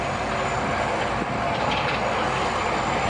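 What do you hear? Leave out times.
Volvo motor grader's diesel engine running steadily as the machine moves slowly across snow-covered ground.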